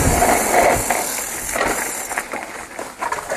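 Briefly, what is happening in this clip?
A galvanised steel field gate is unlatched and swung open.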